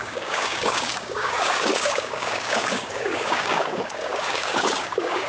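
Legs wading through shallow, cold creek water: irregular splashing and sloshing with each step, about one or two strides a second.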